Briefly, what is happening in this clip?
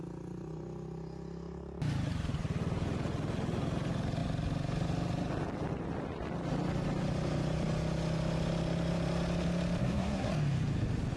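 Honda CBR250 motorcycle engine running while riding, heard with heavy wind rush on the microphone. The engine note rises as the bike accelerates and drops back at each gear change, several times over.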